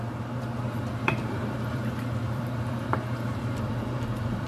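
Rice soup bubbling at a boil in a nonstick pan, with a couple of small pops over a steady low hum.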